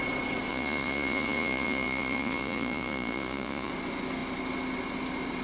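An idling engine giving a steady hum, with a constant high-pitched whine over it.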